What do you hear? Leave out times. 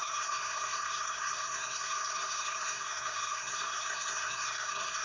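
Steady rain falling, a dense, even patter that holds unchanged throughout.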